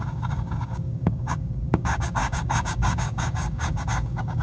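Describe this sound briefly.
Yellow coloured pencil shading on paper: fast back-and-forth scratching strokes in long stretches, with a few short pauses between them.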